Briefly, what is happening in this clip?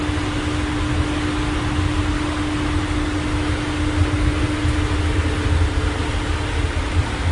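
Steady rush of a paint spray booth's ventilation with a low fan hum, as a spray gun hisses out clear coat.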